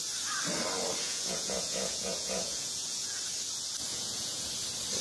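Hippopotamus calling in a run of short pulsed grunts, about four a second, for about two seconds, with a second run starting near the end. A steady high hiss sits underneath.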